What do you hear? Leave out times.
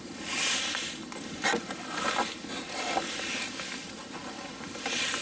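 A knife slicing potatoes and red bell pepper on a plastic cutting board, with rustling and a few sharp knocks of the blade on the board.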